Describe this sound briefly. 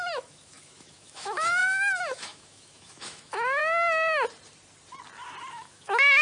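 Kitten meowing repeatedly.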